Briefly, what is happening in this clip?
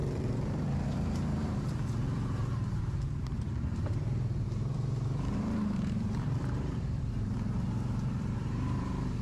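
ATV (quad bike) engine running loudly as the quad is ridden, with the pitch shifting as the throttle changes.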